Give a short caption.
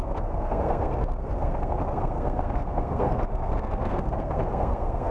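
Wind rushing over the microphone of a camera mounted outside a moving car, a steady low rumble of air with road noise underneath.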